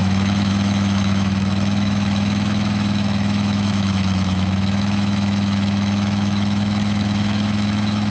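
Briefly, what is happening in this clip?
Large-scale RC model aircraft engine running at a steady speed, its pitch wavering only slightly.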